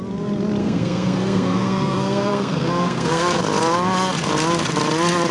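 Arctic Cat 800 snowmobile's two-stroke engine running hard as the sled is ridden across sand, fading in at the start, then rising and falling in pitch over and over from about halfway through as the throttle works.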